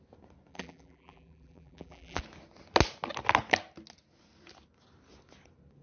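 Thin clear plastic food container being handled and opened: crinkling and crackling, with a cluster of loud plastic cracks and snaps about three seconds in.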